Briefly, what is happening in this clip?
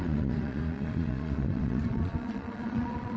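ER2T electric multiple unit.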